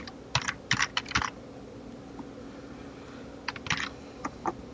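Typing on a computer keyboard: two quick runs of keystrokes, one in the first second and a half and another around four seconds in.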